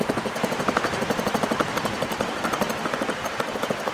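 A small plastic-headed mallet tapping quickly and lightly, over and over, on the aluminium crankcase half of a Garelli VIP moped engine to seat a part in the case.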